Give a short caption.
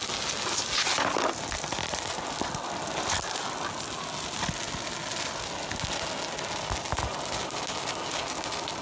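A fire crackling and sizzling steadily, dotted with sharp pops.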